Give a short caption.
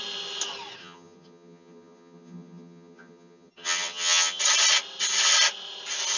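Hollowing tool cutting inside an algarrobo colorado vase blank spinning on a wood lathe: a loud rasping scrape in several runs.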